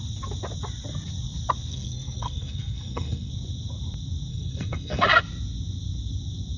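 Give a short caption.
Backyard chickens clucking and squawking as a Barred Plymouth Rock rooster chases the hens.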